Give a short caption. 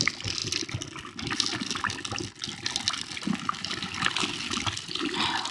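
A pan of motor oil and muck sizzling and bubbling over an open flame, with dense, steady crackling.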